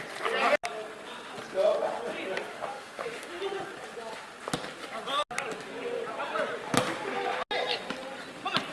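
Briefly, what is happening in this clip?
Footballers calling and shouting to each other during a small-sided passing drill, with the thuds of the ball being kicked. The sound drops out for an instant several times where the footage is cut.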